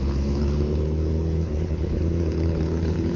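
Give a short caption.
Motorcycle engine accelerating on the move.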